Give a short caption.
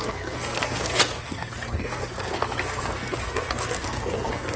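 Constant splashing and slurping of water as a dense crowd of large fish thrash at the surface, feeding on popcorn.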